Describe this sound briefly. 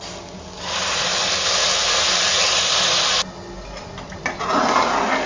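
Water poured into a hot pressure cooker of rice fried in ghee.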